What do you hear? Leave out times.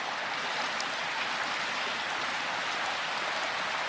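Vehicle tyres rolling over a dirt, gravel and dead-leaf lane: a steady, even hiss of grit and leaves under the wheels, with no engine rumble heard.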